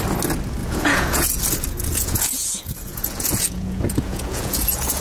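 Keys jangling amid clicks and rustling of handling inside a car.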